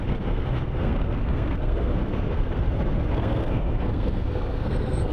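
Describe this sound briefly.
Wind buffeting the microphone of a motorcycle riding at about 60 km/h, a loud, steady rumbling roar with the engine and road noise beneath it.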